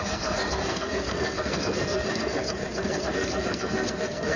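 Homemade alpha-type Stirling engine generator running under alternator load at just under 200 RPM: a steady, rhythmic mechanical clatter with a steady tone beneath it. The knocking from the hot pistons has been largely cured, though the engine is turning slower than its builder wants.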